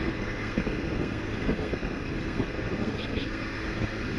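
A Bajaj Pulsar 180's single-cylinder engine runs steadily at high highway speed, with wind rushing over the microphone. Two faint short high tones sound about three seconds in.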